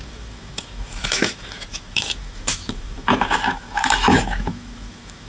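Hands handling cardboard packaging and a paper leaflet: a string of light clicks, taps and rustles, the loudest about three and a half seconds in.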